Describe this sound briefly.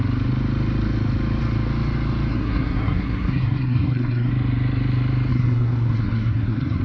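ATV engine running steadily under way, a loud even drone that holds its pitch.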